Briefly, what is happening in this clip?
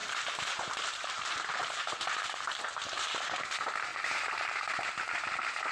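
A fire burning through dry grass and brushwood, crackling and popping densely and without a break.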